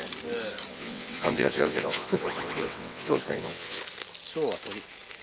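Meat sizzling and crackling on a wire grill over a flaming charcoal fire. Short pitched sounds that slide up and down come and go over it.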